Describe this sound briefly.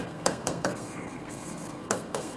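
Someone writing by hand.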